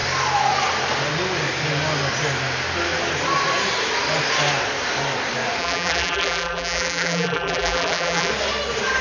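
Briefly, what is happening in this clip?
Several 1/10-scale electric RC sprint cars racing on an indoor dirt oval: a mix of high motor whines rising and falling as the cars pass, over a steady hiss.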